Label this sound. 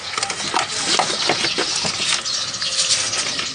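hand tools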